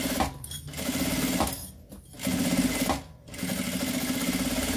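Industrial lockstitch sewing machine stitching a seam through quilted fabric and lining in three runs, stopping briefly twice as the work is turned around a curved edge.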